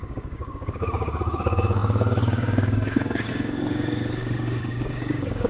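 A vehicle engine running, rising in pitch and getting louder from about half a second in as it speeds up, then holding a steady note.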